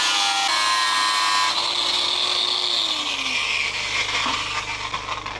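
Angle grinder cutting notches into thin stainless-steel sheet, lifted off the metal about one and a half seconds in and running free. It is then switched off, and its whine falls away as the disc spins down, about two and a half to three and a half seconds in.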